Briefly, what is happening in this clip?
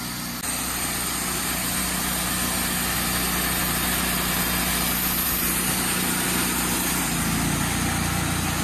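Wood-Mizer LT40 hydraulic sawmill running as its band saw cuts through a knotty pine log, the engine holding a steady drone.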